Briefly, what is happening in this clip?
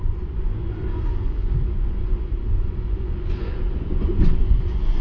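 Door chime tones sound on a Yurikamome rubber-tyred automated guideway train.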